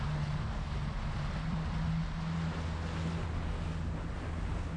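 A 70 hp outboard motor running steadily at speed, its low hum stepping up slightly about two seconds in, under the rush of wind on the microphone and spray off the hull.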